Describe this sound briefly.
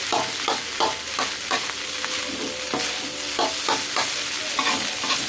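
Egg fried rice frying with a steady sizzle in an aluminium wok while a metal spoon stirs and scrapes it, clinking sharply against the wok many times.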